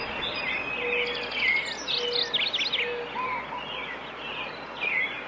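Several birds chirping and trilling over a steady hiss of forest ambience, with a short low note repeated four times in the first half.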